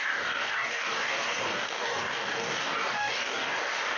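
Steady din of a stadium crowd during a cycling race, with voices in it.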